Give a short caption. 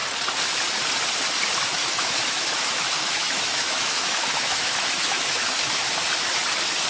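Waterfall: a steady, unbroken rush of falling water, mostly a high hiss with little low rumble.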